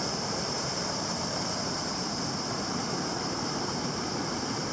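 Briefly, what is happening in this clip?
Steady rush of whitewater pouring over a small waterfall and rapids in a creek.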